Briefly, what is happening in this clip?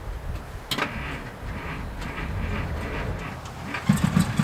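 A 1949 Frazer's flathead six is cold-started. A few knocks and clunks come first.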